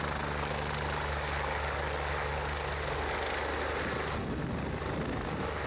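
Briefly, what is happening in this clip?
Kawasaki BK117C-2 helicopter hovering low with its twin turboshaft engines running, a steady rotor sound with a constant high turbine whine.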